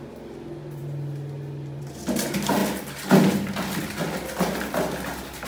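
A rat tips a cardboard trapdoor lid and drops into a plastic bucket, then knocks and scrabbles against the bucket's plastic. The clatter starts about two seconds in, with its loudest knock a second later and another near the end.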